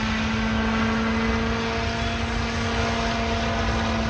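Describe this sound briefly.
Electric motor and propeller of a 1/6-scale balsa model biplane in flight.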